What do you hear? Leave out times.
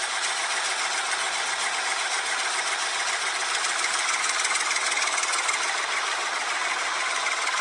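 A motor running steadily with a dense, rattling buzz that holds the same pitch and level throughout.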